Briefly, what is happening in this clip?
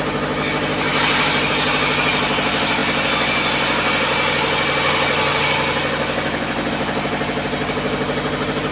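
Engine-driven vertical band saw running steadily.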